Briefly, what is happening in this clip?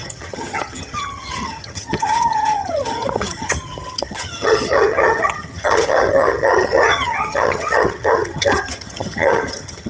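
Pets calling: a few drawn-out falling cries.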